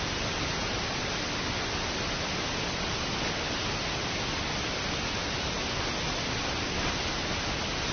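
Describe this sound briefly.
Loud, steady static hiss, even and unbroken, like white noise.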